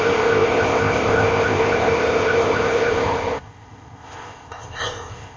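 Metal lathe running steadily with a steady whine while a boring bar opens out the bore of a diamond grinding wheel. The sound cuts off abruptly about three and a half seconds in, followed by a faint clink of metal parts being handled.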